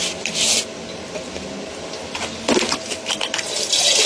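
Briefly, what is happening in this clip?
A run of metalworking sounds.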